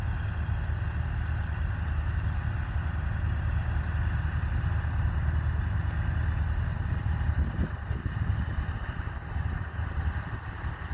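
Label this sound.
tractor engine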